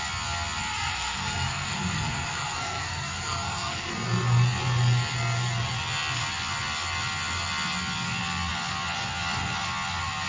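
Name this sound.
hair trimmer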